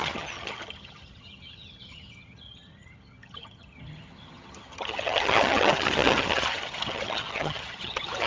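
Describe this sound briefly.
Water splashing and churning in three surges.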